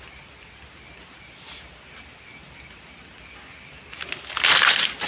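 Night insect, a cricket, trilling steadily in a thin, high, evenly pulsing tone. About four and a half seconds in, a brief loud rustle of handling noise breaks in.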